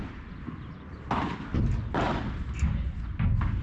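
Padel rally: the ball struck by solid padel rackets and bouncing off the court and glass walls, giving an irregular series of sharp knocks and thuds.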